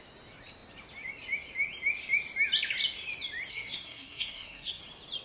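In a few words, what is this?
bird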